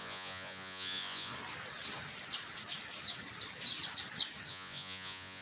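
A songbird singing: one arched whistle about a second in, then a quick run of high, sharp, down-slurred notes that comes faster and stops a little before the end.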